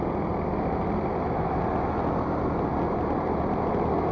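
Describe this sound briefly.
Motor scooter riding through traffic: steady engine running under loud wind rush.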